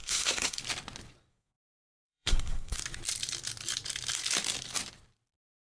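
Foil wrappers of Panini basketball card packs being torn open and crinkled by hand: a short bout of crackling, a pause of about a second, then a longer bout.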